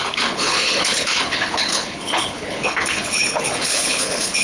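Crockery and cutlery clinking and clattering: a rapid, irregular series of sharp clicks and clinks, some ringing briefly.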